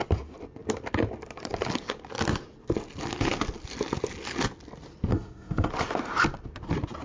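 Trading card packs being torn open and their wrappers crumpled: a run of irregular crinkling rips and crackles.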